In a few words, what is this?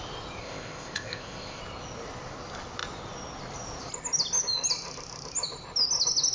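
songbird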